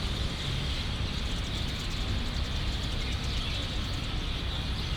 Traffic sound, in the park, Construction sound, Many sparrows
17 November, ~16:00